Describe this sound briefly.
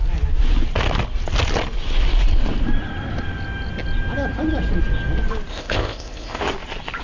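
Cleaver chopping chilies on a wooden board.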